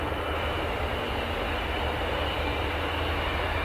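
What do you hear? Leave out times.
Panavia Tornado's twin RB199 turbofan engines running steadily: a constant jet rumble with a faint high whine.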